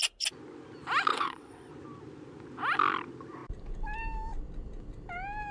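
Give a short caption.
Cats meowing: two short meows.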